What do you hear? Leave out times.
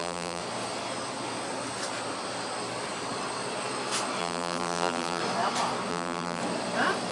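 Steady hum and hiss of a small shop's interior, broken by a few light clicks and knocks.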